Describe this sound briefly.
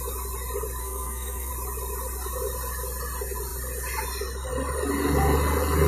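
Truck-mounted borewell drilling rig running with a steady low drone from its engine and air compressor, while water and mud are blown out of the bore.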